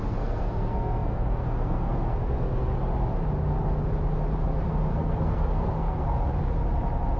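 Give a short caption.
Pickup truck's engine and road noise heard from inside the cab as it drives and gathers speed.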